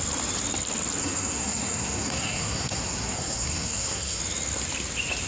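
Steady high-pitched drone of forest insects, with a few faint scattered clicks and short chirps.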